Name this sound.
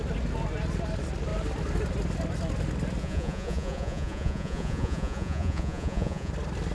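engine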